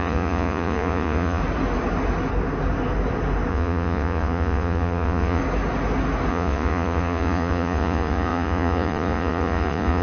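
Airliner cabin noise in flight: a loud, even rush of engine and air noise with a steady low hum.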